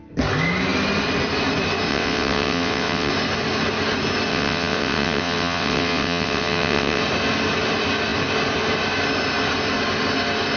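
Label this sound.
meat grinder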